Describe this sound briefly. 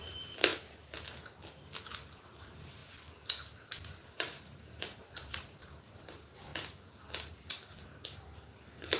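Irregular faint clicks and taps over a low steady hum.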